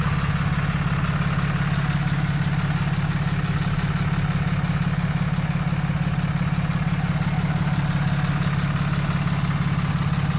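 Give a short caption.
Dodge Ram 5500's Cummins inline-six turbo-diesel idling steadily.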